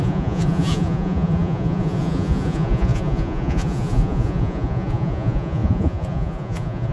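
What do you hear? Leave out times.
Steady road and engine noise heard from inside a car cruising on an expressway: a continuous low drone with tyre noise and a few faint clicks.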